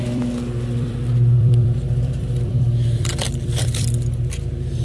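A steady engine drone runs throughout and swells briefly about one and a half seconds in. A few sharp scrapes and clicks of digging in loose dirt come about three to four seconds in.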